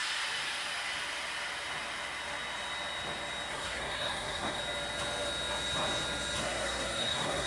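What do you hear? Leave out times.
Southern Railway No. 630, a steam locomotive standing at a platform, hissing steam.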